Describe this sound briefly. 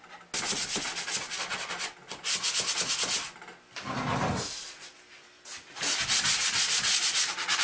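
Hand sanding of varnished barn wood with a sanding sponge: fast back-and-forth scratchy strokes in long stretches with short pauses, a light scuff-sand of the cured varnish before the next coat.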